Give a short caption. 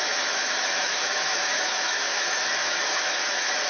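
AEG 640 front-loading washing machine running through its prewash, giving a steady, even hiss with no pauses.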